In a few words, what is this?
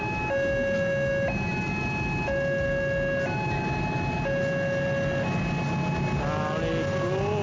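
level crossing alarm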